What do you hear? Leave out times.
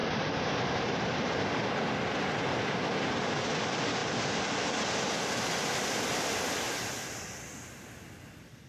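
Surf washing up a beach.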